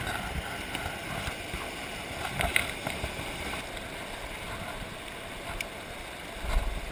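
Rocky river rushing over stones in small rapids: a steady wash of water, with a couple of brief low bumps about two and a half seconds in and near the end.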